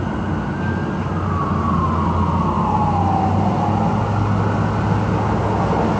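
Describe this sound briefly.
Emergency vehicle siren wailing.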